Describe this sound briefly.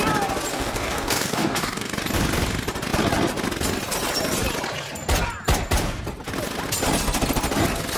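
Heavy, sustained gunfire.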